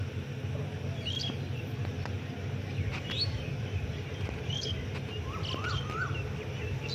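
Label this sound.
birds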